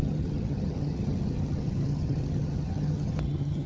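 Steady low rumble of outdoor port ambience, with a short sharp click about three and a half seconds in.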